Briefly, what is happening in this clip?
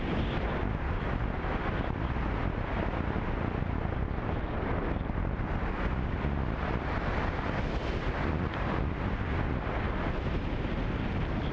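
Steady rush of wind over the microphone of a camera riding on a radio-controlled slope-soaring glider in flight.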